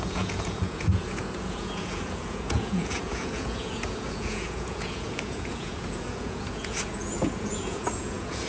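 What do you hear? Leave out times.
Honeybees buzzing steadily in large numbers around their hive, with a few sharp knocks.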